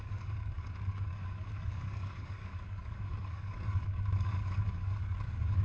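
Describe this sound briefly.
Harley-Davidson FLHT's V-twin engine running under way with road rumble.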